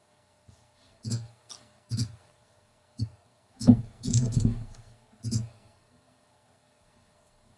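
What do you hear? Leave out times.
Computer mouse clicks and a short run of keyboard typing: about a dozen separate sharp clicks.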